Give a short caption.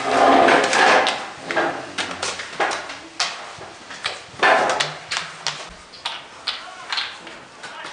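Irregular sharp clicks of draughts pieces set down on boards and game-clock buttons pressed, over background voices in a hall.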